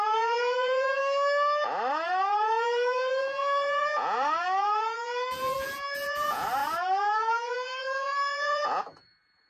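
Fire alarm voice evacuation speakers sounding the slow 'whoop' alert tone: four rising sweeps, each about two seconds long, then stopping about eight and a half seconds in. This is the evacuation alert that comes before the recorded fire emergency message. A short burst of noise cuts across it about five and a half seconds in.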